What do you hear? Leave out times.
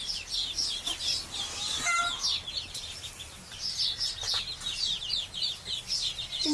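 Mallard ducklings peeping, many short, high, downslurred peeps from the whole brood overlapping one another without a break.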